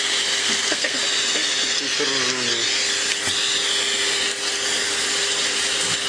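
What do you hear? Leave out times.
Vacuum cleaner running continuously.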